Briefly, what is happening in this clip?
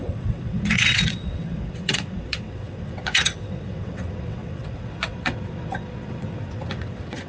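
Flat metal tucking tools clicking and scraping against a car door panel's plastic trim as fabric is pushed in under its edge.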